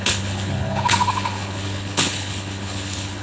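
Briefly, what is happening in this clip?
Hand clearing of cane-like stalks.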